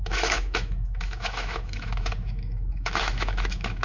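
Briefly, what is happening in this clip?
Plastic pieces of a dinosaur-shaped 2x2x3 puzzle cube clicking and clacking in a few separate knocks as its layers are turned. The turning is blocky because the puzzle has not yet been lubed.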